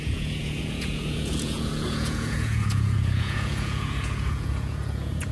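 A motor engine running with a steady low hum, which swells louder for about half a second around two and a half seconds in. A few faint clicks sit over it.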